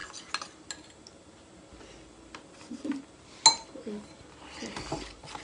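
Metal teaspoons stirring icing and clinking against ceramic bowls in small scattered clicks. There is one sharp, ringing clink a little before three and a half seconds in.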